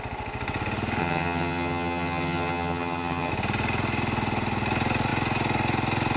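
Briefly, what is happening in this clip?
ATV engine running at low revs with a steady putting beat.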